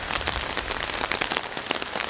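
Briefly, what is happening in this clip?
Hail pelting a camping tarp overhead.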